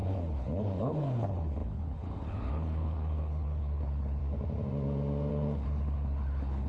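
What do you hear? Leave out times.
Yamaha MT-09's three-cylinder engine running under way, holding steady revs.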